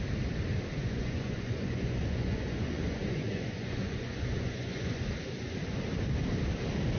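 Wind buffeting the microphone, a steady low rumble, with surf washing on the beach behind it.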